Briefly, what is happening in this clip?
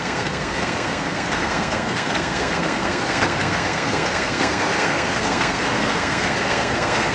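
Hard rain falling steadily: a dense hiss with many small drop impacts.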